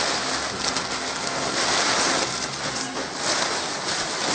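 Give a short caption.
Crumpled paper packing rustling and crinkling as hands rummage through it and pull wads of it out of a cardboard box, the rustle swelling and easing several times.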